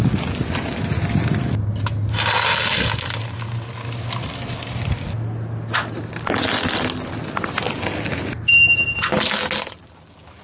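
Car tyre crushing a plate of crunchy orange puffed snack sticks: four loud crackling crunches over a low steady hum from the car.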